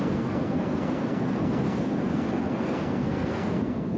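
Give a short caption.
Sea water churning and rushing loudly past the paddle box of the paddle steamer Waverley as its paddle wheel stirs up white wash, with wind on the microphone.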